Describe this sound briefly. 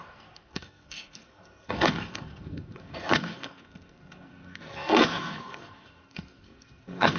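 Beretta 21A .22 LR pistol firing single shots, about two dozen sharp cracks.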